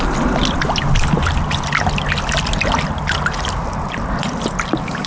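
Small water splashes and drips, scattered and irregular, from a landing net and a small brook trout flipping in it at the water's edge.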